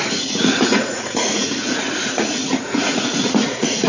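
Small line-follower robot's electric gearmotors running at about 80% speed: a steady whirring hiss with a few faint ticks.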